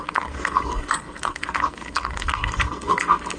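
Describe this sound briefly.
Dachshund crunching dry kibble from a raised ceramic bowl, with many quick, irregular crunches and clicks of kibble against the bowl.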